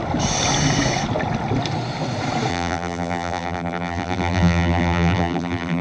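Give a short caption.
A scuba diver breathing through a regulator, heard underwater.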